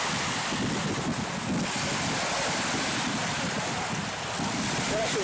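Wind buffeting the microphone over the steady wash of small waves breaking on a sandy shore.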